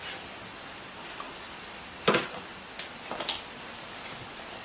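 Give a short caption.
Makeup tools being handled, picked up and set down on a table: scattered light clicks and knocks.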